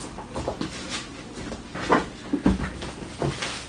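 Books being gathered and handled by hand: a few scattered light knocks and clicks, with one duller thump about two and a half seconds in.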